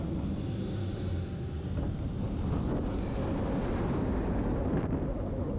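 Wind rushing over the microphone and the steel coaster train rumbling along its track at speed on a Mack Rides Stryker coaster, a steady, loud noise.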